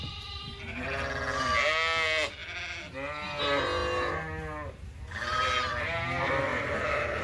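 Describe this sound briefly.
Many sheep and lambs bleating at once, their calls overlapping one after another without a break.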